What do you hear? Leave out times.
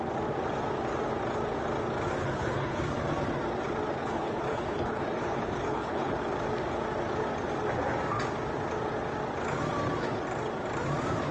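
Heavy vehicle engines running steadily during container loading by forklift.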